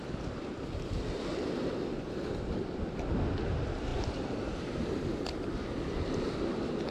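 Steady wind buffeting the microphone, with waves washing against the jetty beneath it and a few faint clicks.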